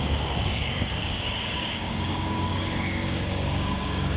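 Steady low rumble and rushing of a swollen, fast-flowing flooded river, with a low engine-like hum running through it.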